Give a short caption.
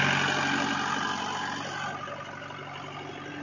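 JCB 3DX backhoe loader's diesel engine running steadily.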